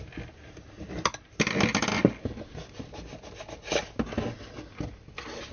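Metal clinks, rattles and scraping as a hex key and the metal gear head of a string trimmer are handled and the head is slid off its shaft tube. There is a dense rattle of clinks about one and a half seconds in, and a few single clicks after it.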